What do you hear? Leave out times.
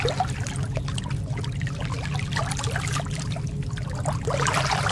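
Seawater sloshing and splashing.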